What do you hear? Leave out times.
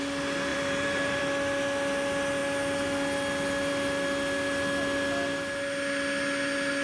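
CNC router spindle running with a steady whine while its small end mill cuts a carbon fibre sheet, over a steady hiss of cutting; the level dips briefly a few times.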